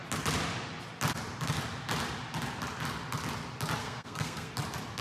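Basketball being dribbled on a hard court: a quick run of bounces, about two to four a second.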